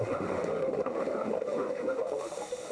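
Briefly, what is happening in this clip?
Scuba diver breathing through a regulator underwater.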